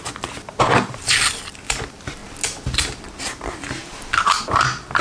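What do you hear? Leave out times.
Paper and washi tape handled up close: a dense run of short rustles, crinkles, clicks and scrapes, with several longer, louder crackling spells.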